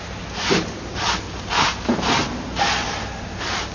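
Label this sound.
oscillating multi-tool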